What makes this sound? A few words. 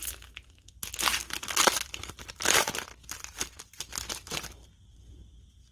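card pack wrapper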